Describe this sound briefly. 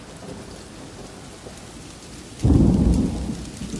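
Steady rain with thunder.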